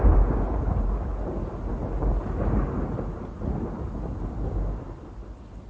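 A deep, noisy rumble, loudest at the start, that slowly dies away over several seconds.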